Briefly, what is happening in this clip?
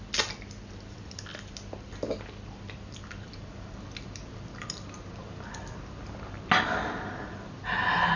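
Close-miked mouth eating sounds from chewing a gyoza dumpling: wet clicks and lip smacks scattered throughout. A few longer hissy breaths through the mouth come in between.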